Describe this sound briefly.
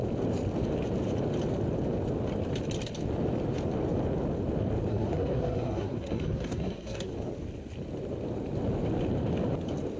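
Mountain bike rolling fast over a dirt forest trail, heard from a helmet-mounted camera: a steady rumble of tyres on dirt and leaves with scattered clicks and rattles from the bike over bumps.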